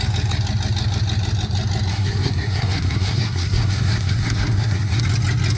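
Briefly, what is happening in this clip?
Big-cam Corvette V8 swapped into a 1966 Chevrolet C10, idling steadily.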